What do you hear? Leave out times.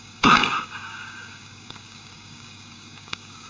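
Steady hiss and low hum of an old film soundtrack.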